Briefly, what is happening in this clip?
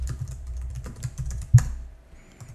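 Typing on a computer keyboard: a run of irregular key clicks.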